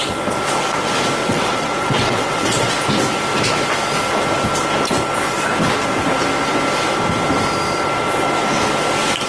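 Meeting-room room tone: a steady hum with a thin, faint whine held throughout, and scattered small knocks and rustles of people shifting at the table.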